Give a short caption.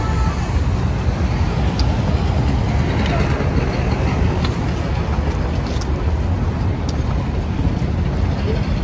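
Busy city outdoor ambience: a steady low rumble of road traffic with the voices of people walking past.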